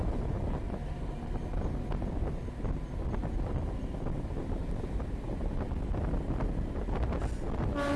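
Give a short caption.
A moving MEMU electric train rumbles along with occasional clicks from the track.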